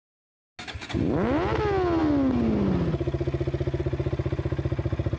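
Motorcycle engine revved once, its pitch rising quickly and then falling back, settling into a steady pulsing idle that cuts off suddenly near the end.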